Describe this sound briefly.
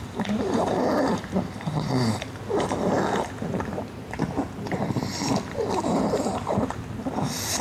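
A pug gnawing on a chew treat, making faint, irregular chewing and mouthing sounds.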